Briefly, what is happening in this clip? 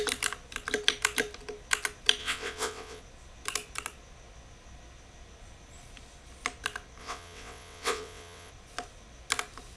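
Typing on a compact mechanical keyboard.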